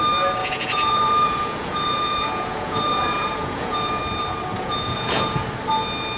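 Forklift's warning beeper sounding in long, steady-pitched beeps about once a second. A short rattle of clicks comes about half a second in, and a single knock near the middle.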